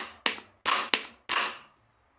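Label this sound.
hammer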